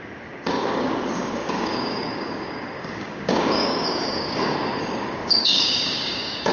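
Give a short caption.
Tennis rally.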